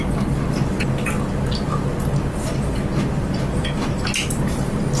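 A person chewing food with the mouth closed, close to the microphone: soft wet smacks and small clicks, with one sharper click a little before the end, over a faint steady low hum.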